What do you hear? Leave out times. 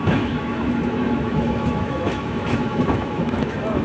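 Passenger coach of the Sarnath Express rolling along the track, heard from its open doorway: a steady rumble with wheels clicking over rail joints.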